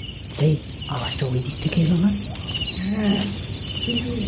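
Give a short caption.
Night ambience of crickets chirping steadily in repeated pulses.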